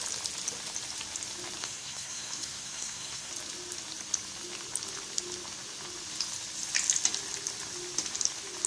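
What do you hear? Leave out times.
Breaded chicken cutlets deep-frying in hot oil in a kadai.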